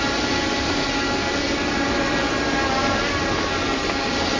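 Camera drone hovering nearby: a steady whine of several high tones from its propellers over a rushing hiss, the tones wavering slightly about three seconds in.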